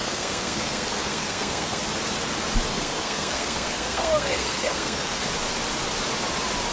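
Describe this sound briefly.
Water of a public fountain's man-made waterfall pouring over a rock face into a pool, a steady, loud rush.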